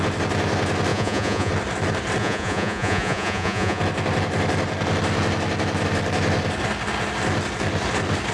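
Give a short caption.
Loud hardcore techno played over a club sound system from a DJ's turntables: a fast, hard, distorted kick drum under a steady low bass, which shifts a few times.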